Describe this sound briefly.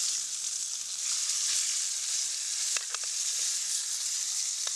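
Flour-dredged pike fillets frying in oil in a stainless steel pan: a steady sizzle.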